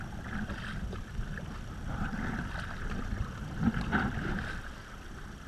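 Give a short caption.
Water splashing and sloshing around a tandem sea kayak paddled through choppy open ocean, with paddle blades dipping in, over a steady rumble of wind on the microphone.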